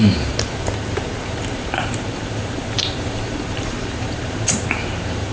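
Eating sounds picked up by a clip-on mic: scattered soft lip smacks and clicks of a man eating vanilla ice cream, over a low steady hum.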